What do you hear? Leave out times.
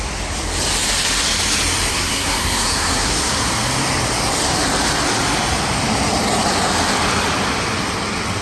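Road traffic passing on a wet street: the hiss of car tyres on wet asphalt swells and fades as about four cars go by, over a steady background of traffic noise.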